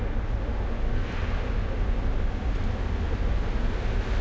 Marseille (distant)
City, Distant, Marseille